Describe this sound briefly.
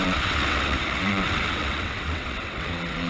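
Honda CRF250R's single-cylinder four-stroke engine revving under hard riding, its pitch climbing and dropping again and again as the rider works the throttle and gears.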